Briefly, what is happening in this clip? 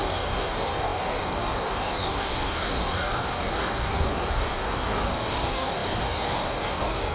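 Steady, high-pitched chorus of crickets trilling without a break, with a few faint short chirps scattered over it.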